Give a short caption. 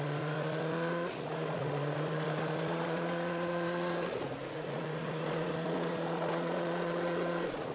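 Motorcycle engine accelerating up through the gears.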